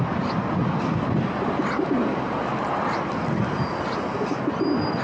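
Pigeons cooing in low, repeated calls. Small birds chirp in thin, high notes near the end.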